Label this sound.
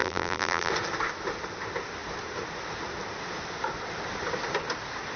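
wind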